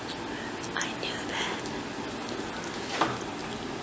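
Low room tone with faint murmured voices, a light click about a second in and a soft knock about three seconds in.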